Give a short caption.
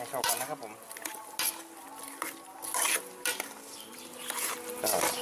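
Metal spoon stirring and scraping in a metal cooking pot, mixing chunks of wax gourd and frog meat into coconut curry. About eight irregular clinks and knocks against the pot sides.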